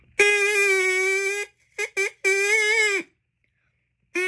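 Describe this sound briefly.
Drinking-straw reed whistle blown in a run of reedy notes.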